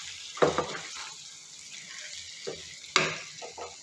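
Wooden spatula stirring chicken pieces and yogurt through sizzling masala in a kadai, with a steady sizzle underneath and two louder strokes against the pan, one about half a second in and one about three seconds in.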